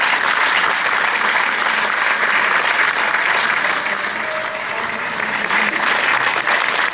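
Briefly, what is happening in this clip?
An audience applauding: many hands clapping together at a steady level.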